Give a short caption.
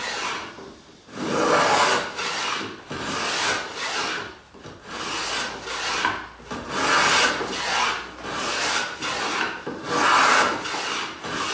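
An antique wooden No. 4 skew hollow moulding plane shaving wood as it cuts a small round-over along the long-grain edge of a drawer front. It works in a steady run of short repeated strokes with brief pauses between them.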